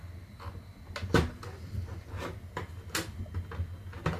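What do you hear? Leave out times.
Irregular clicks and knocks of a Roomba robot vacuum's plastic chassis and parts being handled, with a steady low hum underneath.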